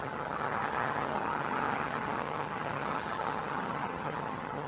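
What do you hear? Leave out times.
Steady background noise, an even hiss and low rumble.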